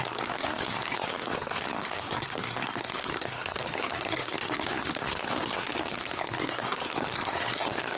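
Steady rain pattering on the MSR Elixir 1 tent's fly sheet, heard from inside the tent: a dense, even patter of individual drops.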